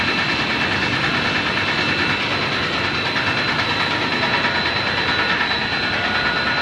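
Machinery of a continuous snack frying production line running steadily: an even mechanical noise with a few constant high whining tones through it.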